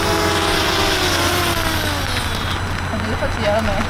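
DJI Mavic Mini drone's propellers whining as it comes down to land. About a second in the pitch falls and the whine dies away as the motors spin down.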